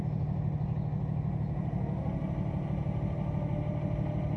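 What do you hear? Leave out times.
Rollback tow truck's engine idling steadily.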